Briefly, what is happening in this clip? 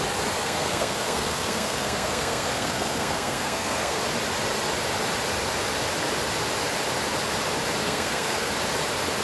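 Small waterfall pouring over rock ledges into a shallow pool: a steady rush of splashing water.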